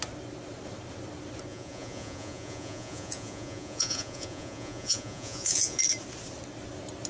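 Sharp metal clicks and clinks of soft-jaw pliers on a metal tenor saxophone mouthpiece as its warped tip is bent back into shape: scattered single taps, with a quick cluster of several about five and a half seconds in, over a faint steady hum.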